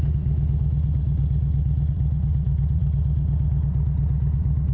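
Harley-Davidson Road King's V-twin engine running steadily under way, a low even pulsing.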